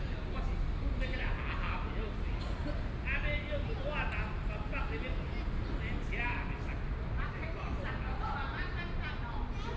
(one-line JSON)
{"title": "XinXi Park, Taipei City - in the Park", "date": "2014-02-15 17:32:00", "description": "Sitting in the park, Traffic Sound, Kids playing games in the park, Binaural recordings, Zoom H4n+ Soundman OKM II", "latitude": "25.07", "longitude": "121.53", "timezone": "Asia/Taipei"}